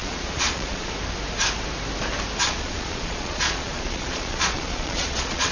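Clock ticking steadily about once a second, with a few extra clicks in between.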